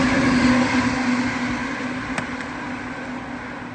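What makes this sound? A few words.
train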